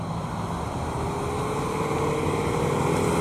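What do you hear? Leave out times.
1966 Chevrolet Chevelle SS convertible's V8 engine driving past with tyre noise.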